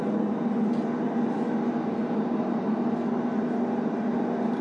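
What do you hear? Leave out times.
Steady, unchanging mechanical drone with a constant low hum, like an idling engine or generator.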